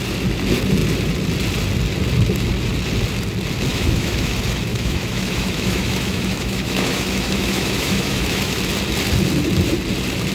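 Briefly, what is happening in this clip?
Heavy rain falling steadily, with a low rumble underneath that swells a few times.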